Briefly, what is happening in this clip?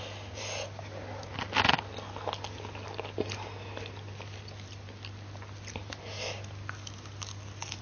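Close-miked chewing and crunching of food eaten by hand, with many short sharp crunches scattered throughout over a steady low hum.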